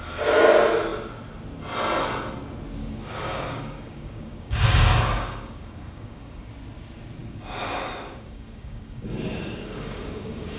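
A man breathing deeply: about six slow, sighing breaths, the loudest a little past halfway.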